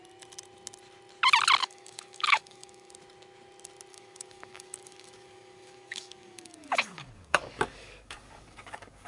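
A screwdriver turning the screws that hold a 2.5-inch SSD's metal caddy in a laptop's drive bay, with two short, loud scraping rasps about one and a half and two and a half seconds in and a few sharp clicks later. Underneath, a faint hum rises in pitch at the start, holds, and glides back down about seven seconds in.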